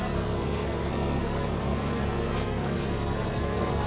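Diesel engine of a Dennis Trident 2 double-decker bus running steadily, heard from inside the passenger saloon along with a low, even hum and road noise.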